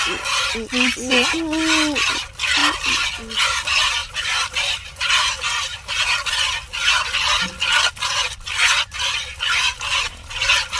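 Milk squirting from a cow's teats into a plastic bucket during hand milking, in a steady rhythm of about two squirts a second.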